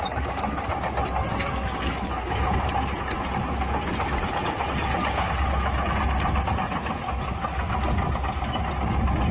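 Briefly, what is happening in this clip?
Diesel engine of heavy earthmoving equipment running steadily, its level rising and falling a little.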